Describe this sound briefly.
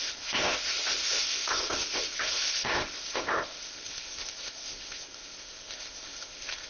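Rice and egg frying in a wok: a steady sizzle.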